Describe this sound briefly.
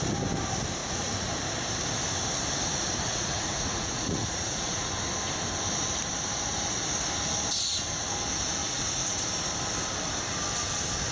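Locomotive-hauled passenger train rolling past.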